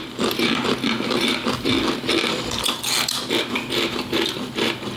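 Two people chewing crisp potato chips close to the microphone: a dense, irregular run of crunches, several a second.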